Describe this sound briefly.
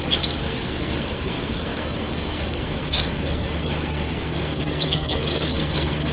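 Birds chirping and calling in scattered short high notes, busiest in two spells, over a steady low background hum.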